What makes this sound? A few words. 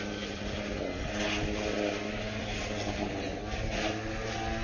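string trimmer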